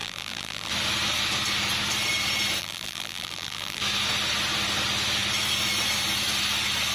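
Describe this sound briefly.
Sawmill band saw, a 36-inch bandsaw, running steadily as it rips kapok wood slabs into boards: a constant machine hum under an even hiss from the blade cutting.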